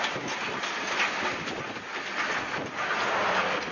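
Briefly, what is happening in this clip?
1907 Baldwin 2-6-0 steam locomotive running under steam.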